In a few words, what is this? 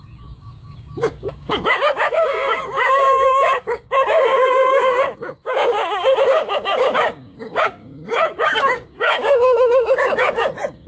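dog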